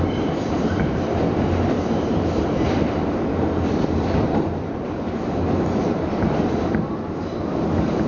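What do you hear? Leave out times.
NYC subway R160 trains running at speed in a tunnel, heard from inside the moving car.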